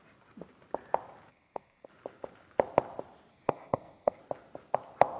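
Marker writing on a whiteboard: a quick run of short squeaks and taps of the marker tip, starting about half a second in and stopping shortly before the end.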